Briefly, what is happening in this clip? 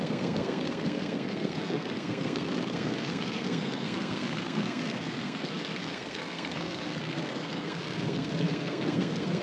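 Thunderstorm: rolling thunder rumbles.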